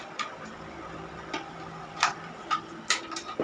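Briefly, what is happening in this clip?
Irregular sharp clicks and snaps of pliers and a screwdriver on a window air conditioner's plastic selector switch as its wires are worked off.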